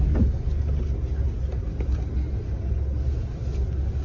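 Steady low rumble of a car, heard inside the cabin.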